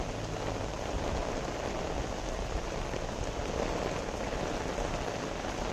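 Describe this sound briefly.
Steady rain falling on a wet paved street, an even hiss that holds at the same level throughout.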